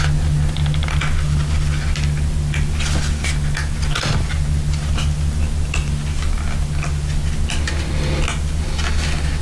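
Paper pages of a booklet being leafed through: a scatter of soft flicks, rustles and taps, one louder snap about four seconds in.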